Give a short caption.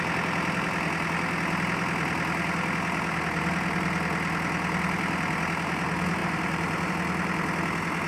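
JCB backhoe loader's diesel engine running steadily under the work of the backhoe arm as it digs and lifts a bucket of rubble.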